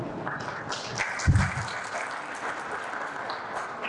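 Audience applauding, a steady patter of many hands clapping, with a single low thump about one and a half seconds in.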